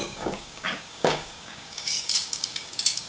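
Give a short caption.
Metal kitchen tongs clinking and knocking against a ceramic bowl while picking up pieces of cooked chicken.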